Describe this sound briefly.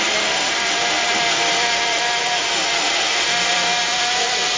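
Radio-controlled 18-wheeler's drive motor and gearbox whining steadily as the truck hauls its loaded lowboy trailer across the floor.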